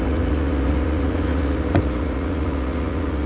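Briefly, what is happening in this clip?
A steady machinery drone with several held low tones, with a few sharp clicks and taps over it now and then from the steel wire rope strands and metal spike being worked by hand in splicing.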